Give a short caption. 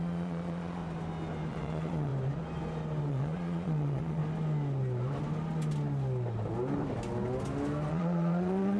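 Ford Sierra Cosworth's turbocharged four-cylinder engine at full rally-stage pace, heard from inside the cabin. Its revs climb and drop over and over with gear changes and lifts, and short sharp cracks come every so often.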